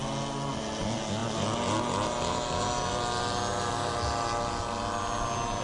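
Radio-controlled model aircraft engine running, its pitch wavering up and down for the first few seconds, then holding steady.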